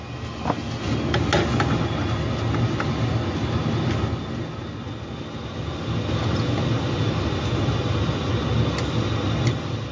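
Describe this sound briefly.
Steady low rumble of a basement furnace running, its level slowly swelling and easing. A few sharp clicks and small taps from hand tools on the amp chassis are heard over it.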